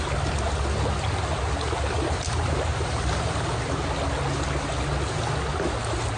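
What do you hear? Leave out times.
Shallow, rocky forest stream running in a steady, even rush of water, with a few faint clicks.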